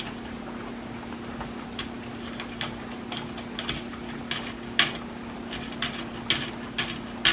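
Light metal clicks and ticks of an M1 Garand's gas cylinder lock being threaded by hand onto the muzzle end of the barrel, coming irregularly, with a few sharper clicks in the second half. A steady low hum runs underneath.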